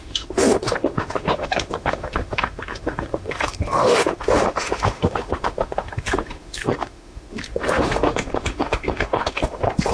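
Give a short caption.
Close-miked biting and chewing of broth-soaked oden: fried fish cakes and fish balls on skewers.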